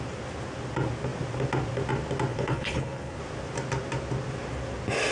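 A cat being petted in a bathroom sink: a run of light, irregular clicks and taps for about two seconds, then a short rustling rush near the end.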